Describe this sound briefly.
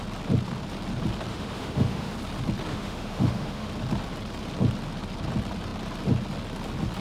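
Car windshield wipers running in a steady rhythm, heard from inside the car.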